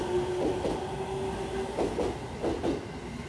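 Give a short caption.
JR 209 series electric commuter train pulling out of the platform.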